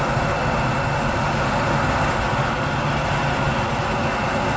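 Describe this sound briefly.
Jet engines running, a steady, unchanging rush with a faint high whine.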